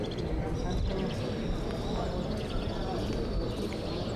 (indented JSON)
{
  "title": "Kapodistriou, Corfu, Greece - Kofineta Square - Πλατεία Κοφινέτας",
  "date": "2019-04-01 10:05:00",
  "description": "People are chatting. Cars passing through the square with supplies for the stores of the old town. The square is situated next to Agoniston Politechniou street.",
  "latitude": "39.62",
  "longitude": "19.92",
  "altitude": "15",
  "timezone": "Europe/Athens"
}